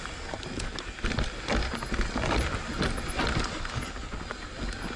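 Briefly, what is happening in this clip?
Commencal Meta full-suspension mountain bike riding down a dirt singletrack: tyres rolling on dirt, with frequent knocks and rattles from the bike over bumps and roots.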